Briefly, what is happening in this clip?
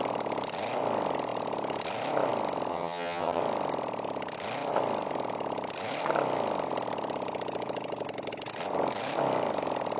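Suzuki GS1000G's air-cooled inline-four engine running for the first time in 18 years. It idles steadily with an occasional throttle blip.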